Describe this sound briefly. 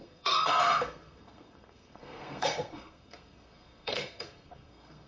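A torque wrench and its socket clinking against steel sprocket nuts as the nuts are torqued down: about ten separate sharp metallic clicks and clinks at uneven intervals.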